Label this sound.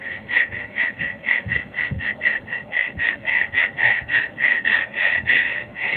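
dog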